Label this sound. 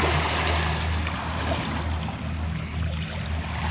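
cat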